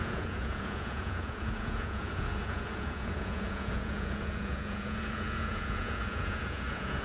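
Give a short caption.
BMW S1000RR inline-four engine running at speed on a race track under heavy wind rush on the microphone, its pitch drifting up and down a little with the throttle.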